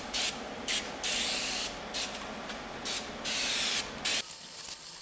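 Aerosol spray can spraying cleaner: a quick run of short hissing bursts, then a few longer sprays of under a second each, stopping about four seconds in.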